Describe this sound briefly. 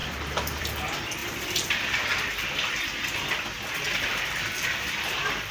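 Gulab jamun dough balls deep-frying in hot oil in a wide iron karahi.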